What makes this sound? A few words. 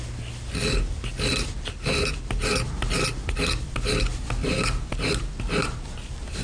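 leather skiving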